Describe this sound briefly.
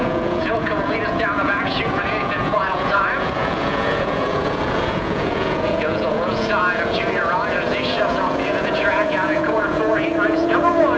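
Several dwarf car motorcycle engines running together at race speed, a steady multi-engine drone whose pitches slowly rise and fall as the cars circle.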